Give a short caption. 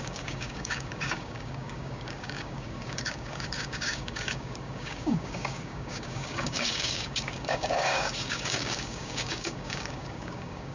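Paper being handled and torn into strips against a plastic tear-guide ruler: scattered short rips and rustles with quiet gaps between.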